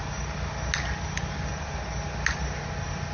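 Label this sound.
sparkler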